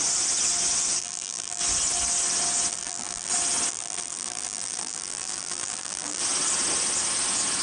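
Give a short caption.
Summer cicadas drone in a dense, steady, high-pitched hiss.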